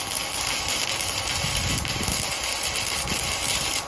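Stick-welding arc from a miniature handheld stick welder set to 140 amps, burning a rod up a vertical joint: a steady, dense crackling hiss. It breaks off abruptly at the very end, as the little machine trips into an error at that setting.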